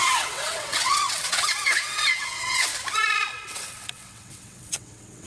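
Five-inch FPV quadcopter's iFlight Xing-E 2306 motors and propellers whining, the pitch sweeping quickly up and down as the throttle changes through flips and dives. The sound falls away about three and a half seconds in, followed by two sharp clicks.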